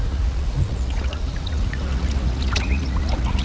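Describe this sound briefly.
Small water sounds at a pond's edge: scattered light splashes and drips over a low steady rumble.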